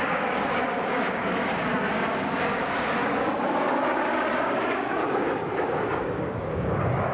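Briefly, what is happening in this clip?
F/A-18 Hornet jet on landing approach with gear down.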